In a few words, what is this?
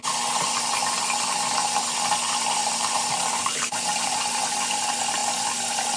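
water tap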